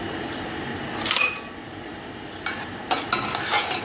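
A metal spoon clinks once against a stainless steel pot with a brief ring about one and a half seconds in. From near the end it scrapes repeatedly around the pot, stirring the thickening kiwi-and-orange jam.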